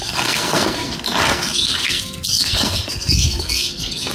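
Woven plastic sacks rustling and scraping as they are shifted about, with a few short sharp clicks and knocks.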